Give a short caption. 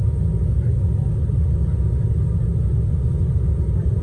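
Airliner cabin noise: a steady, deep rumble of the engines and airflow heard inside the cabin as the plane descends low over the airport to land.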